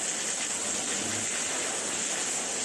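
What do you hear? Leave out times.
Steady rain falling on a wet yard and tiled porch: an even hiss with many small drop hits throughout.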